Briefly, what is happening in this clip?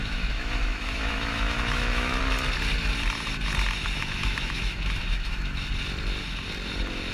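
Kawasaki KX250F dirt bike's single-cylinder four-stroke engine running hard under load, its pitch rising and falling as the throttle is worked and the gears change.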